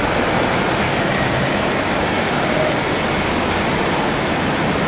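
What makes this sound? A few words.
road traffic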